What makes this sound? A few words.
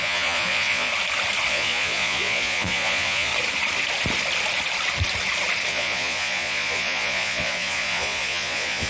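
stream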